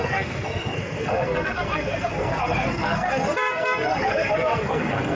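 Vehicle horn giving two short toots in quick succession about three seconds in, over the steady chatter of a crowd of voices.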